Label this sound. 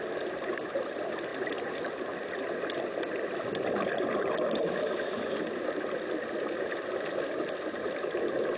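underwater bubbles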